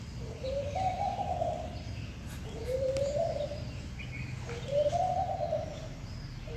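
A bird calling: four hooting, cooing calls about two seconds apart, each rising in pitch and then holding, over a steady low background hum.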